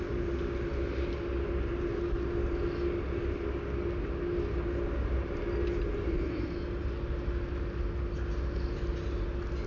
Binckhorst Harbour, Saturnusstraat
ship leaving harbour, cranes. Telinga Parabolic mic. Binckhorst Mapping Project